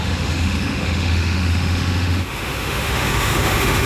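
Heavy vehicle engine idling, a steady low drone; the sound changes abruptly about two and a half seconds in, then carries on.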